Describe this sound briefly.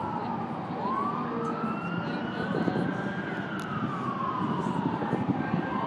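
An emergency-vehicle siren on a slow wail, its pitch sliding up and down in about three long sweeps, over steady background noise.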